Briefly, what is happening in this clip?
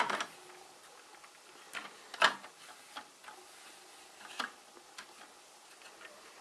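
Plastic building bricks of a Sluban toy rocket-launcher model clicking and tapping as a hand turns and tilts the launcher box. The clicks are irregular.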